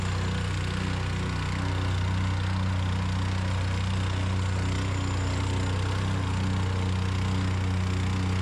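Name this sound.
plate compactor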